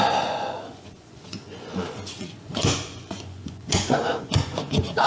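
Metal-framed loft access hatch clicking and knocking as its door is pushed and worked in the frame, with scraping in between; the door is sticking in its frame.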